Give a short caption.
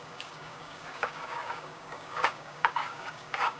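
A flat stir stick spreading thick acrylic paint across a canvas: irregular light taps and short scrapes, a dozen or so, over a faint steady hum.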